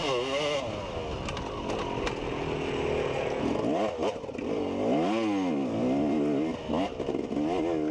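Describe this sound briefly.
Off-road dirt bike engine revving hard.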